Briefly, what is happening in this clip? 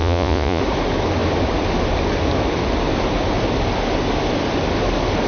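Steady rush of water pouring over a river dam and churning below it, with a low rumble underneath that swells and fades.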